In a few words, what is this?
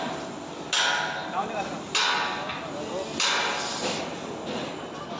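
hammer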